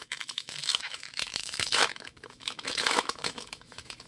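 Crinkling and crackling of a 2020 Topps Archives baseball card pack wrapper being handled and crumpled: a dense run of rapid crackles, loudest about two seconds in and again around three seconds.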